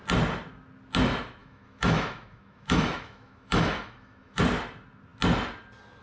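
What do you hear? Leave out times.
Hammer blows on the iron of an old, rust-seized arbor press, struck to drive a stuck part out. Three quick blows, a short pause.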